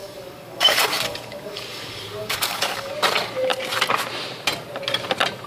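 Small metal tools being handled on a workbench: one loud sharp clack about half a second in, then a quick run of clicks and clinks as the soldering iron and tools are moved.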